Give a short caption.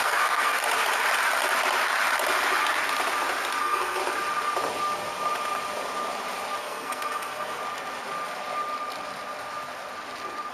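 HO-scale model trains running on the track: a steady rushing rattle of metal wheels on rails with a thin steady whine and scattered rail clicks.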